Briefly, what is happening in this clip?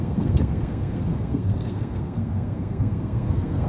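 Steady low rumble of a car's road and engine noise, heard from inside the cabin while driving, with a few faint clicks.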